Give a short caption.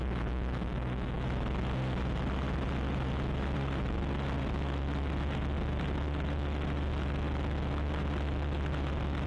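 Motor scooter engine running steadily at a constant cruising speed, loud and close, with a dense rushing noise over it.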